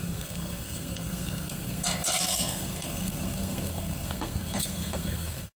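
A long metal ladle stirring and scraping through cooked rice with vermicelli in a large aluminium pot, with a few sharp scrapes and knocks against the pot, the loudest about two seconds in. A steady low hum runs underneath, and the sound drops out just before the end.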